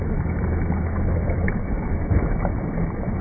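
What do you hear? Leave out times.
Small sea waves lapping and washing over a pebble shore and a rock.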